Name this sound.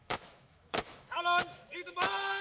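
marching footsteps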